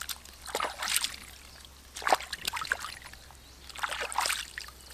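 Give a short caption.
Pond water splashing and sloshing in irregular bursts as a slab of raw pork ribs is dunked and rinsed by hand.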